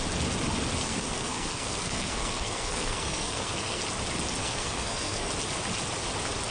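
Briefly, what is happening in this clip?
Steady rain falling.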